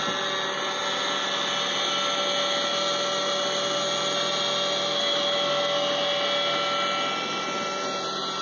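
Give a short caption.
Roomba robot vacuum running on carpet: a steady motor hum with a whine of several held tones over it.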